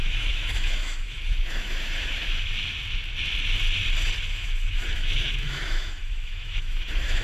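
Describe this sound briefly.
Edges of the camera-wearer's board or skis scraping and hissing over firm, packed snow, swelling and fading in surges with each carved turn, over a low wind rumble on the microphone.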